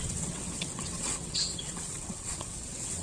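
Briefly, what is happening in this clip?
German shorthaired pointer puppies nursing from their mother: faint small smacks and shuffling in straw bedding, over a steady faint hiss.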